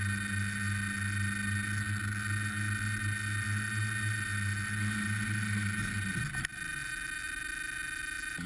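Tricopter's three electric motors and propellers humming steadily in a low hover, heard from a camera on the craft itself. About six seconds in, the pitch drops as the throttle comes down and the craft sets down with a knock. The motors then keep running, quieter.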